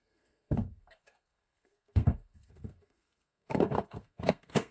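Knocks and thuds of a Unilite MTB5300 cordless LED work light being picked up and handled: five sharp knocks, the last three close together near the end.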